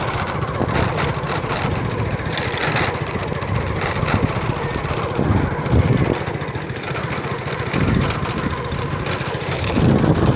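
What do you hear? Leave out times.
A small vehicle engine running steadily while travelling over a rough track, with a few short thumps from bumps.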